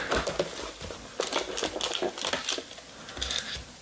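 Cardboard trading-card hobby box being torn open by hand at its perforated flap, a run of short crackles and rips with brief pauses between them.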